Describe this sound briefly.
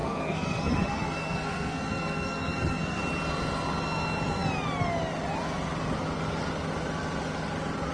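Several emergency-vehicle sirens wailing at once, each rising, holding and falling in long overlapping cycles, over a steady low drone.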